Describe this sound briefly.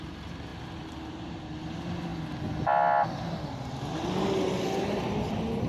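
Off-road 4x4 vehicles passing slowly, engines running at low revs.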